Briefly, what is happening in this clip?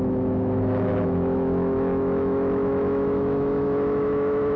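Yamaha MT-09's three-cylinder engine running through a Yoshimura R55 slip-on exhaust under way, loud and continuous.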